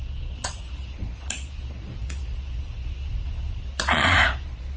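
Mouth sounds of eating with the fingers: three sharp, faint lip-smacking clicks about a second apart, then a short breathy exhale about three and a half seconds in.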